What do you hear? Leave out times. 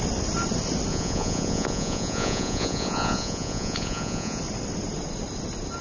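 Night insect chorus of crickets: a continuous high-pitched pulsing trill.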